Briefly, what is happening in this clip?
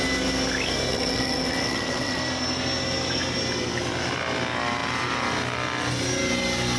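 Radio-controlled model aircraft motor running in flight, a steady whine whose pitch wavers a little.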